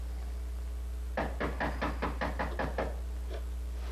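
Rapid knocking on a door: a quick run of about eight knocks starting about one and a half seconds in, then one lighter knock, over a steady low hum.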